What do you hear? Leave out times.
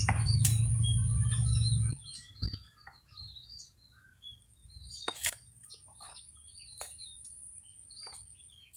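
Scattered clicks and scrapes of hands pressing soil and small stones around coconut palms in a clay bonsai pot, with birds chirping in the background.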